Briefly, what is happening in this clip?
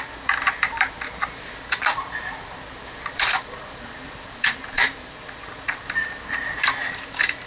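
Computer keyboard keys tapped in irregular clusters of sharp clicks, a few louder strikes among them.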